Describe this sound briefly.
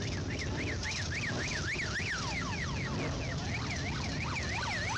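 A dense parade of Harley-Davidson V-twin motorcycles rumbling steadily as they pass.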